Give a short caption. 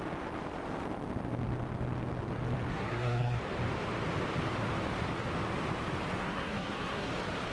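DJI Phantom quadcopter's motors and propellers buzzing steadily, with wind rushing over the onboard camera's microphone. The propeller hum shifts in pitch a few times as the drone manoeuvres, and the rush of wind swells and fades.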